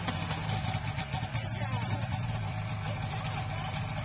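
Small youth snowmobile engine idling steadily while the machine stands still.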